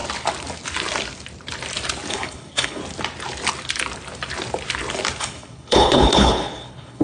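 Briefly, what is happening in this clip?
A spoon stirring a thick, mayonnaise-dressed pasta salad in a large stainless steel bowl.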